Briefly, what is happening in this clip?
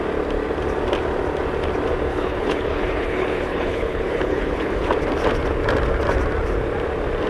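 A vehicle driving along a rough road: steady engine and road noise with a low rumble and scattered faint ticks.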